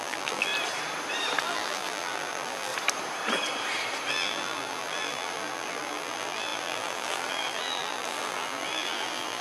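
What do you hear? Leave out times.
Outdoor forest ambience.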